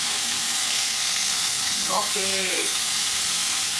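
Tuna steaks sizzling steadily in a very hot pan as they are turned over. A short vocal sound breaks in about halfway through.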